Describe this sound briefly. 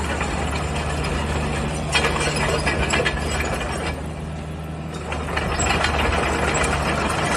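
Kubota KX165 mini excavator's diesel engine running steadily, with three spells of mechanical rattling and clatter as the machine travels and works.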